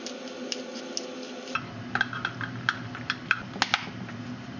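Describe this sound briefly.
A wooden spoon stirring thick mayonnaise sauce in a ceramic gravy boat, with small clinks and taps against the porcelain, over a steady appliance hum.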